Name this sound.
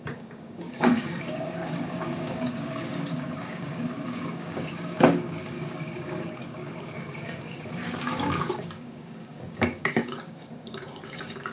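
sink water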